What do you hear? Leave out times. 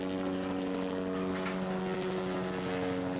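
Light helicopter flying low overhead.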